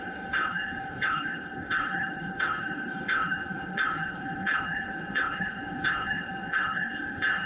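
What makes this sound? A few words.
train bell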